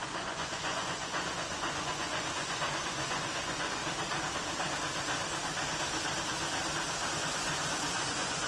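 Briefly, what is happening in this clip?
Central Railroad of New Jersey No. 113, an 0-6-0 steam locomotive, working toward the listener with a steady hiss of exhaust steam.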